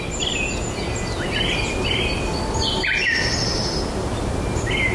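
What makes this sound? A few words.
birds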